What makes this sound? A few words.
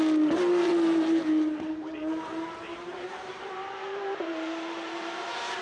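race car engine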